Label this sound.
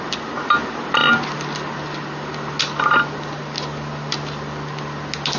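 screwdriver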